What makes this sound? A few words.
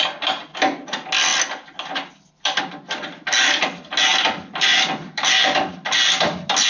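ratchet wrench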